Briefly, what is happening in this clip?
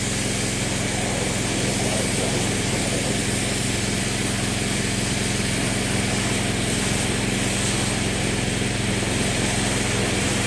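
Pressure washer running steadily while it sprays water over an engine bay.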